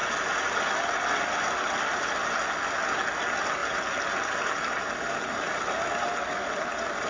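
Audience applauding steadily, heard through a television's speakers.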